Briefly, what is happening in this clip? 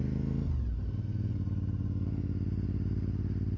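2004 Honda RC51 sportbike's 90-degree V-twin engine running while riding.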